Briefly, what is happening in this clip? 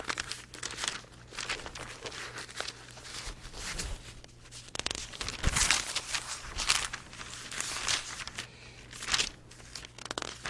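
Thin Bible pages being leafed through by hand: paper rustling and crinkling in a run of short, irregular flips while searching for a book of the Bible.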